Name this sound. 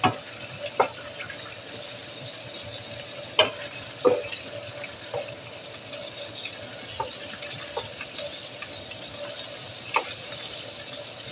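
stirring pan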